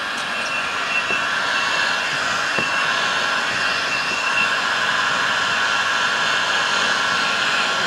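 Handheld electric heat gun running steadily, its fan blowing hot air at close range while heating vinyl wrap foil on a car's chrome window trim. A brief click at the very start.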